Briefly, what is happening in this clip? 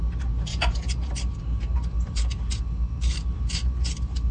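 Scattered metallic clicks and clinks of hand tools and parts while a truck's front wheel and brake hardware are taken off, over a steady low hum.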